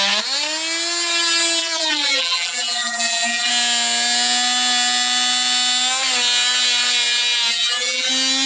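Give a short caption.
Corded handheld electric saw cutting through a deer's skull bone at the antler base. Its motor whine sags in pitch when pressed into the bone and climbs back when eased off.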